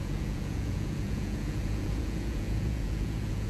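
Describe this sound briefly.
Engine and road noise of an SUV heard from inside its cabin while driving, a steady low rumble.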